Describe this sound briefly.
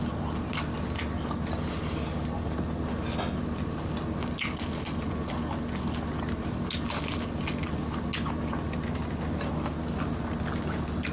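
Close-miked eating by hand: chewing, with scattered small clicks and crackles as fingers pull apart fried dried milkfish (daing na bangus), over a steady low hum.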